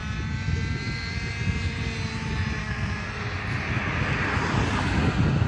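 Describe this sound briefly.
A SPAD Debonaire 46 RC model airplane's engine running in flight, its pitch rising and falling as the plane passes and turns. Wind rumbles on the microphone underneath.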